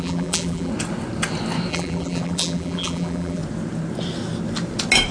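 Eating sounds: a plastic fork clicking against a plate and the mouth taking a bite, a few separate sharp clicks with the loudest near the end, over a faint steady low hum.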